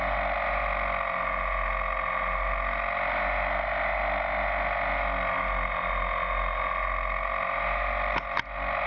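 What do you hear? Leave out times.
The twin brushless electric motors of a Multiplex TwinStar RC plane whine, heard from the camera on board, over a low rush of wind noise.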